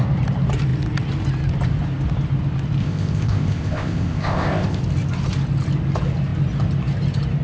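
Steady low drone of a boat's engine, with a few light knocks and clicks over it.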